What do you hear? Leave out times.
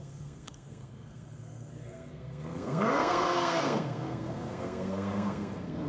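Suzuki Hayabusa motorcycle engine in a small open-wheel race car running at low revs.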